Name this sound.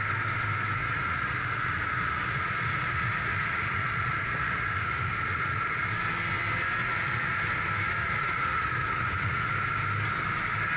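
snowmobile engine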